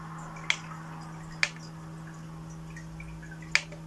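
Three sharp clicks as the front-panel push buttons of a Technics SH-TX100 THX preamp processor are pressed, over a steady low hum.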